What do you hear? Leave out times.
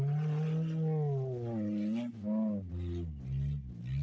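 Prepared off-road 4x4's engine revving hard in a series of surges, its pitch climbing and dropping several times as it drives at full throttle.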